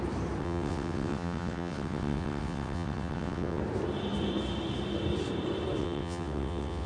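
Steady drone of city street traffic as vehicles pass. A high squeal lasting about two seconds rises above it near the middle.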